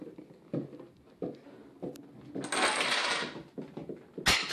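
Small balls, dominoes and wooden pieces of a homemade Rube Goldberg machine knocking and clattering in scattered hits, then a rattle lasting about a second halfway through. Near the end comes a sharp, loud snap, the machine's mousetrap going off to flip the light switch.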